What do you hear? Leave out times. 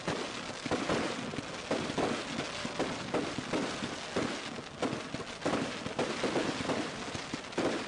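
Consumer firework cakes firing. Early on there is a loud hissing rush with a whistle that falls in pitch.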